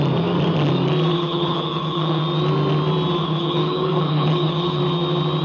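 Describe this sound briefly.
Electric motors and propellers of a radio-controlled drone, heard from its onboard camera: a steady buzzing hum with several whining tones that wobble slightly in pitch as it descends toward the ground.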